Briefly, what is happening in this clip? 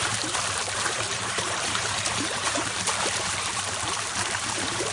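Water pouring steadily from a spout into a shallow concrete basin, with small irregular splashes from hands slapping the water.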